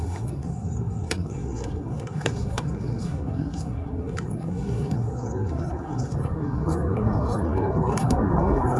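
Jet airliner on approach: steady low engine noise that grows clearly louder from about six and a half seconds in as the aircraft nears, with a few light clicks over it.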